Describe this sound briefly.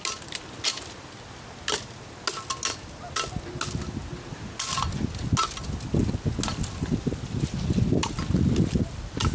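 Machete chopping dry branches.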